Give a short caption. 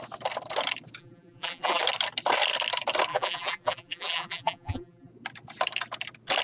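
Hard plastic Lego pieces clicking and clattering in irregular bursts, some quick and a few longer runs, as a Lego gumball machine is handled.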